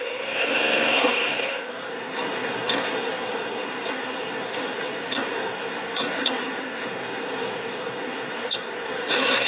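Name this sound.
wood lathe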